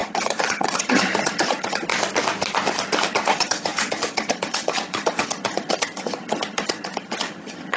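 Tarot deck being shuffled by hand: a quick, steady run of card clicks and slaps, several a second, stopping shortly before the end.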